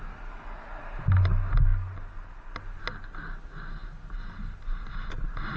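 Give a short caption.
Inmotion V8 electric unicycle rolling over pavement: a steady low rumble of tyre and wind noise with scattered small clicks and rattles.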